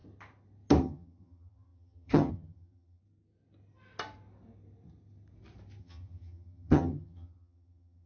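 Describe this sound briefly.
Heavy knife chopping raw chicken pieces on a wooden log chopping block: sharp chops at irregular intervals, about five loud ones among lighter taps, each with a dull thud of the block.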